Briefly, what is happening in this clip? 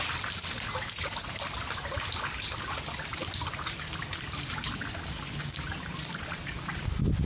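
Water splashing and trickling as a bucket is dipped into a small river and lifted out.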